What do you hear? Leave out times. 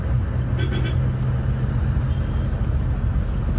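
Steady low rumble of road traffic or a running motor vehicle, even in level throughout.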